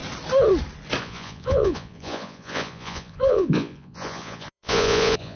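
Cardboard box and packaging being opened, with rustling and tearing throughout and three short vocal sounds falling in pitch, about a half, one and a half and three and a half seconds in. Near the end the sound cuts out suddenly, then a brief steady hiss with a held tone follows.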